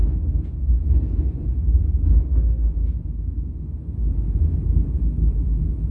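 English Electric Millennium Car 707 tram running along the tramway, heard from inside the car: a heavy, uneven low rumble with a few faint clicks and rattles.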